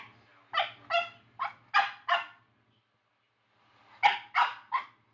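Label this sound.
dog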